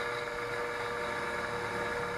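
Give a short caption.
Electric motor of a fused clapton coil-winding machine running at a steady speed, its chuck spinning to wrap fine 38 AWG wire. It gives a steady whine, having just spun up to speed.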